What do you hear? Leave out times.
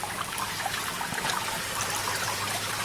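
A small tiered copper fountain trickling, with water spilling steadily from its rims into the pond water below.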